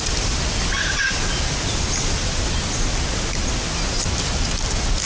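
Steady hiss and low hum from a trail camera's microphone, with two brief bird calls about one second and four and a half seconds in, and a few faint clicks.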